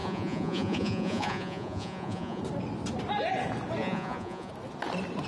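Tennis ball struck back and forth by rackets in a rally: sharp pops about every one and a half seconds, the loudest near the end, over a background murmur of voices.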